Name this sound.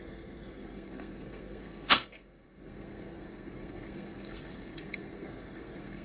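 room hum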